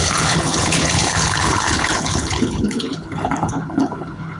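Cold kitchen tap water running onto boiled noodles in a stainless steel mesh colander in a steel sink as they are rinsed by hand. The water stops about three seconds in, leaving a few faint drips and clicks.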